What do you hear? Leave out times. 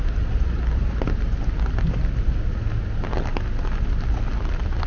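Steady, fairly heavy rain falling, with many individual drops ticking close by over a low rumble.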